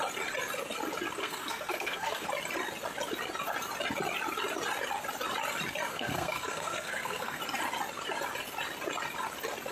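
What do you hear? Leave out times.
Heavy rain falling steadily on a wet paved walkway, a dense, even spatter of drops.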